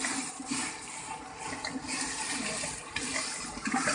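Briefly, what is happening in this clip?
Raw mutton pieces and their water tipped from a steel plate into a pot of boiling water: a steady splashing and rushing of water.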